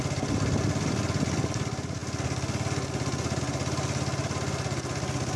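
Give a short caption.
Motorcycle engine running steadily at low speed on a rough dirt track.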